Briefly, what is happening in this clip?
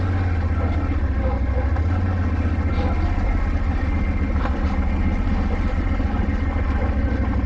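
Can-Am ATV engine running steadily as the quad rides over a rocky dirt trail.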